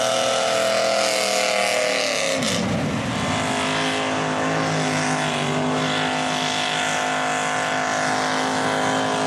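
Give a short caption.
Lifted mud trucks' engines running hard at high revs while their tires churn through a mud and water bog.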